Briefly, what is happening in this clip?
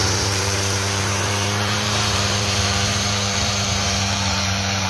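Brush cutter engine running steadily at working speed while cutting grass and weeds, its pitch wavering slightly.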